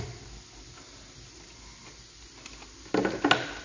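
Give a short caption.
Small clicks and ticks of a screwdriver working a terminal screw on a relay socket and of wires being handled inside a plastic control box.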